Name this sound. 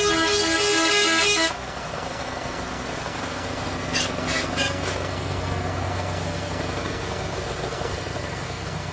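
truck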